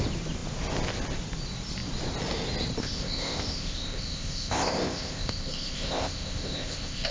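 Outdoor lakeside ambience: a steady low wind rumble, with a small bird giving a long series of short high chirps, about two or three a second, starting about one and a half seconds in.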